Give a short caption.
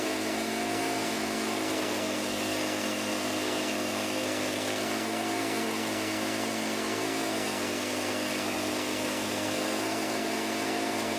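Engine of a Scag V-Ride stand-on commercial mower running steadily at mowing speed, its pitch wavering slightly now and then.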